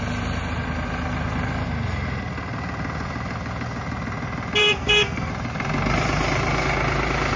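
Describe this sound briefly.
Tractor diesel engine working under load as its front-loader bucket pushes through soil, the engine note rising and falling with scattered knocks and scrapes.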